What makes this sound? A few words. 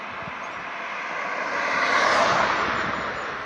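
car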